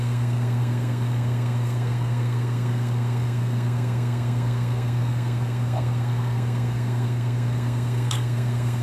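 Built-in slot-loading DVD drive of a 2010 white MacBook spinning and reading the Mac OS X install disc as the machine boots from it: a steady low whirring hum, with one brief click about eight seconds in.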